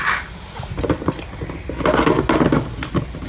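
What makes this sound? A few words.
plastic toys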